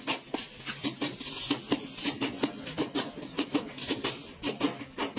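Hammer striking a steel chisel held in the seam of a car's rear quarter panel, rapid metallic taps at about four a second, each ringing briefly through the sheet metal, as the chisel is driven along the panel seam.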